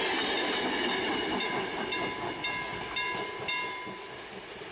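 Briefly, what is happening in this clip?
A level-crossing warning bell rings with rapid, even strokes while a steam locomotive and its train approach. The train passes close by.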